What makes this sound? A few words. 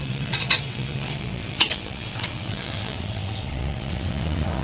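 injector parts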